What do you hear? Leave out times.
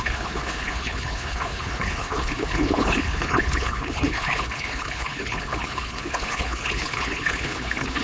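A 1955 Eljer Duplex toilet flushing.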